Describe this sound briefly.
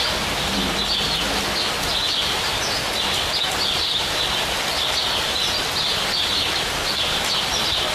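Steady rain falling.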